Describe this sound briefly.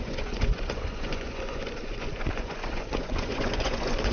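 A Canyon electric mountain bike on a leaf-covered dirt trail: the tyres crunch over dry leaves and dirt while the chain and frame rattle over bumps.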